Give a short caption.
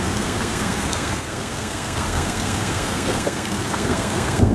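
Torrential rain pouring steadily in a thunderstorm.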